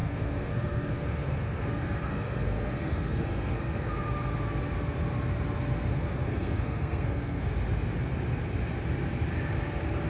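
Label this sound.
jet engine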